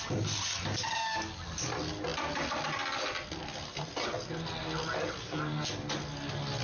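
Two Beyblade spinning tops launched into a plastic dome stadium: a sharp rip right at the start, then the tops spin and clatter, with repeated clicks as they strike each other and the stadium wall.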